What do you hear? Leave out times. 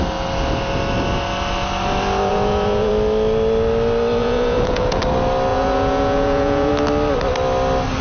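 Kawasaki ZX25R's 249 cc inline-four running through its stock exhaust while being ridden.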